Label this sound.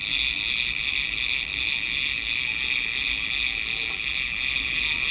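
fishing reel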